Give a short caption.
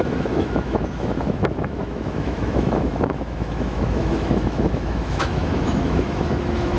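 Two GE ES44AC diesel-electric locomotives passing close by: a heavy low engine rumble, with the wheels clacking over the rails.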